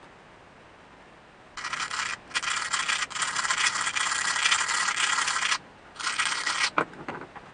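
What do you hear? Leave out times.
Scattered light clicks and taps of a knife, a steel ruler and small pieces of composite reed sheet being handled on a plastic cutting mat.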